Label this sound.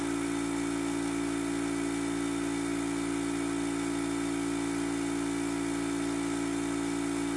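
air compressor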